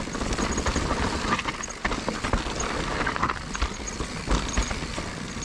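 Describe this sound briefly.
2021 Giant Reign full-suspension mountain bike ridden downhill on a dirt and gravel trail: a steady rush of tyres on dirt, with frequent knocks and rattles as the bike runs over roots and rocks, and wind buffeting the microphone.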